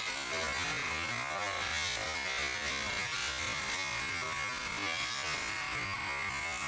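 Steady hiss and low hum with a thin, high, steady whine, swelling softly a couple of times; no bang.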